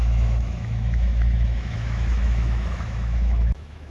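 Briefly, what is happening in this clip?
A boat motor running steadily with water and wind noise.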